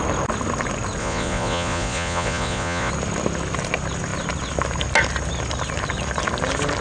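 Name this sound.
ladle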